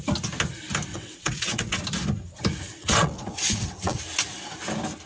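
Rubber air-cleaner hose being pushed and twisted by hand onto the carburetor of a Bajaj four-stroke petrol three-wheeler: irregular rubbing and small clicks of rubber on metal.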